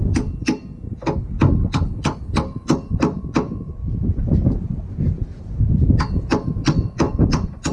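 A hammer rapidly striking steel at a car's rear suspension, about three ringing blows a second. About a dozen blows, a pause of roughly two seconds, then about ten more, over a low wind rumble on the microphone.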